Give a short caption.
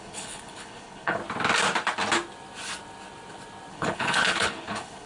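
Garlic cloves being peeled by hand and with a knife on a wooden cutting board: four short bursts of crackling from the dry skins, with light knocks on the board.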